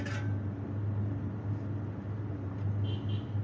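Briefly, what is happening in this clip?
Engine of a sewer vacuum tanker truck running steadily.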